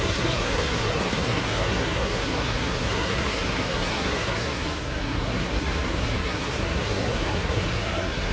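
Ocean surf washing onto a beach: a steady, even rush of breaking waves.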